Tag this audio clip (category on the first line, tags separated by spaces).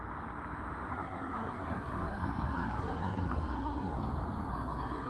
Sound effects > Vehicles
engine vehicle car